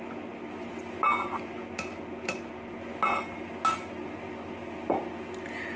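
Metal ladle clinking against a stainless steel mixing bowl: about six sharp clinks with a brief ring, the loudest about a second in.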